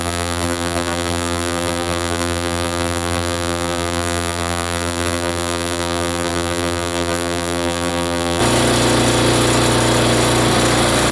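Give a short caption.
Multi-blade chopper/shredder/grinder machine running, grinding organic material with a loud, steady mechanical drone. Its low hum drops out briefly a few times.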